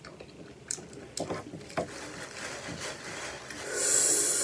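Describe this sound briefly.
Close-up eating and handling sounds: soft lip smacks and clicks as fingers are licked.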